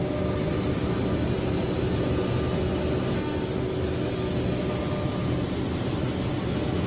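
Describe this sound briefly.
CNC router's high-speed spindle carving a block of wood with a small carving bit: a steady whine over continuous cutting noise.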